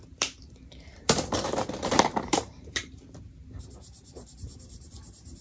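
A short, loud burst of paper rustling and handling, then a felt-tip marker scratching back and forth on paper in fast, even strokes while colouring in.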